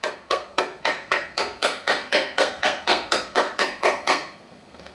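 A cigarette pack being packed, tapped against the palm in quick, even strikes about four times a second, stopping about four and a half seconds in.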